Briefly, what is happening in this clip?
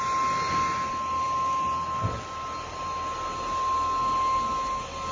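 Cordless stick vacuum cleaner running steadily.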